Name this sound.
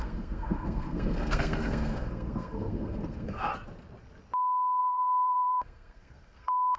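censor bleep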